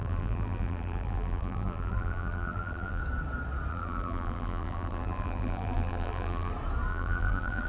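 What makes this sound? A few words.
siren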